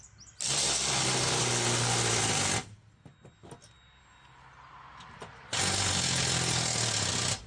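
Cordless electric ratchet wrench running in two bursts of about two seconds each, spinning the nut onto a new mower-deck spindle.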